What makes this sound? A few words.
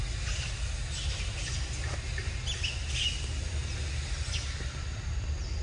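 outdoor ambience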